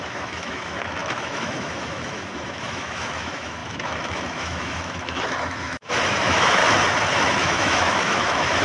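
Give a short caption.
Steady noise of a car driving in rain, heard from inside the cabin: tyres hissing on the wet road and rain on the car.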